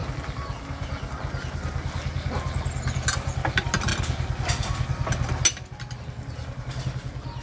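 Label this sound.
engine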